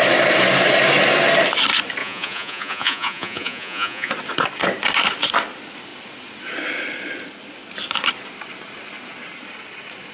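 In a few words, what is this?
model train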